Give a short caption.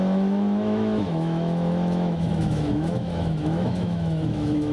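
Seat Leon Cup race car's turbocharged 2.0-litre four-cylinder engine heard from inside the cabin under hard driving. The revs climb steadily and drop sharply at each gear change, and dip lower a few times as the car brakes and downshifts for corners before pulling away again.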